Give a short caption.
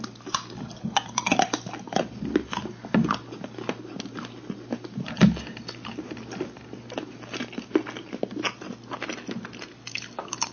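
A person biting and chewing crunchy food close to the microphone.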